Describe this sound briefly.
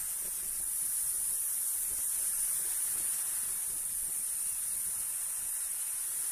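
Sea surf.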